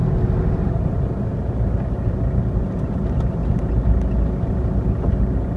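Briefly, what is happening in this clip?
Car engine running and tyres rumbling while driving slowly, heard from inside the cabin.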